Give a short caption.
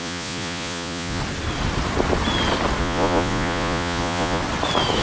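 A small river rushing steadily.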